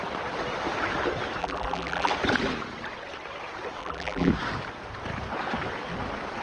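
Hippos churning river water: continuous sloshing and splashing, with a sharper splash about two seconds in and a heavy, deep splash about four seconds in.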